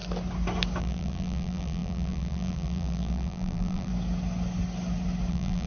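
Diesel locomotive engines of an approaching Union Pacific freight train, a steady low drone as the train comes on slowly.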